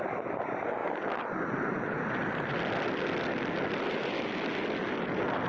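Wind rushing over the microphone of a camera on a paraglider in flight: a steady, loud noise with no tone in it, and a brief crackle about a second in.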